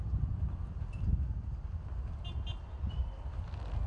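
Outdoor ambience dominated by an uneven low rumble, with a few faint short high chirps about two and a half seconds in.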